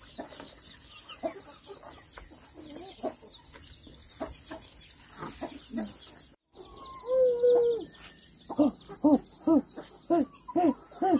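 Chickens calling in a farmyard: scattered short calls, then, after a break about halfway through, a chicken clucks in a steady series of rising-and-falling calls about twice a second.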